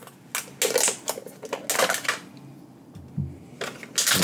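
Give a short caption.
A foil Pokémon booster pack being cut into and handled: a string of short clicks and rustles.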